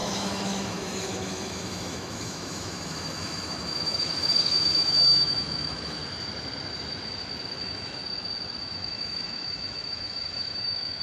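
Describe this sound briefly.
A train passing on the tracks.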